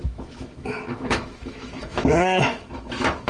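Hand-handling noise behind a front-loading washer: scattered light knocks and scrapes against its sheet-metal back panel and hoses as a plastic hole cap is pressed into a shipping-bolt hole. A little past the middle comes a brief vocal sound, the loudest thing heard.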